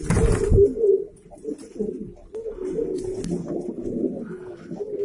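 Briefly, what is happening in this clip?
Valenciano antiguo pigeons cooing in low, rolling calls throughout.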